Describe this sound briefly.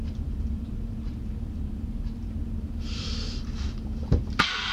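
Steady low room hum while a plastic water bottle is drunk from, with a few small clicks.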